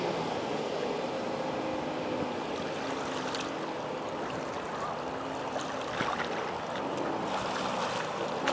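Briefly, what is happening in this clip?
Mercury 135 V6 two-stroke outboard on a bass boat running at speed, its pitch drifting as the boat moves.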